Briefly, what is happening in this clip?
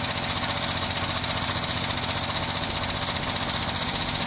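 Inboard engine of a motorised wooden river boat running steadily under way, with a fast, even beat.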